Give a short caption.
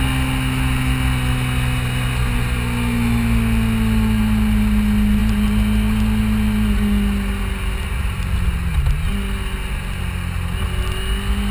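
Motorcycle engine running under way, its pitch climbing and falling as the bike speeds up and slows down, over a steady low wind rumble.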